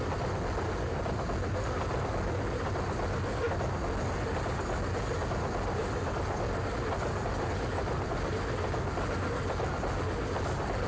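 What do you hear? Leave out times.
Babaranjang coal train of 60 loaded wagons, double-headed by CC205 diesel-electric locomotives, passing close by at speed: a loud, steady noise of the locomotives, wheels and wagons on the rails, with no let-up.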